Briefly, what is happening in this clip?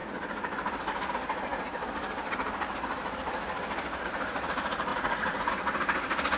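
Bulleid Battle of Britain class steam locomotive 34067 Tangmere, a three-cylinder Pacific, working hard up a bank with a loaded train. Its exhaust beat grows steadily louder as it approaches.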